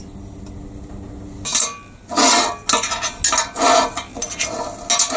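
Cut steel flat-bar pieces clinking and scraping against a steel worktable in a quick series of metallic knocks, starting about one and a half seconds in.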